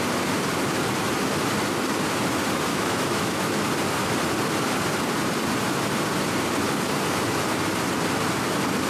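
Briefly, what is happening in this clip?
Fast-flowing mountain river running over rocks: a steady, unbroken rush of white water.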